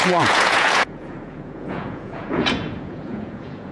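Snooker arena audience applauding with a voice calling out over it, cut off abruptly about a second in. Then low room noise with one sharp knock past the middle.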